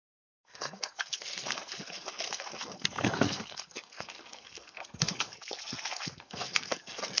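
Hooked sea trout thrashing and splashing at the water's surface beside a boat, a run of irregular splashes, loudest a little past three seconds in. Near the end a landing net is swept through the water to scoop it.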